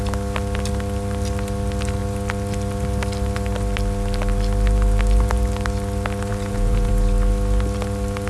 This electricity transformer house is painted with scenes of the mine and cooling towers in the background, while nature and foxes look on. Bizarre. The rain spatters onto my coat.
Weißwasser/Oberlausitz, Germany